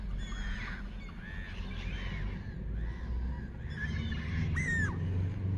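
A flock of gulls calling: scattered harsh calls, several sliding down in pitch, the loudest about four and a half seconds in, over a steady low rumble.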